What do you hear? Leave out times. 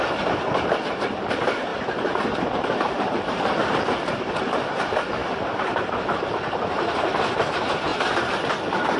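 Passenger train running at speed, heard from alongside the moving coach: a steady rush of wheels on the rails and passing air, with the clickety-clack of wheels over rail joints throughout.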